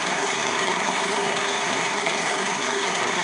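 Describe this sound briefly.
Film projector running: a steady mechanical whir with an even, rhythmic clatter from the mechanism, unchanging throughout.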